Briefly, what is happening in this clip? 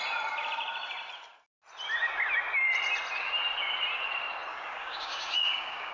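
A dense chorus of many small birds chirping at once, short calls sliding up and down in pitch, over a steady hiss.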